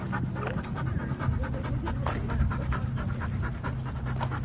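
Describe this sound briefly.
Dog panting, with light clicks throughout.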